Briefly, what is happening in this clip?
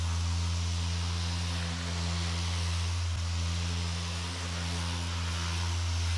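Power sander running steadily, sanding cured fibre body filler on a car body panel: a constant low motor hum under a broad sanding hiss, dipping slightly a few times as the pressure changes.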